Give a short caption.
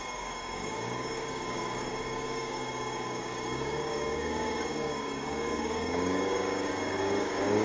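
A 4x4's engine under load, recorded from inside the cab, rising in pitch and dropping back several times as the vehicle drives off-road.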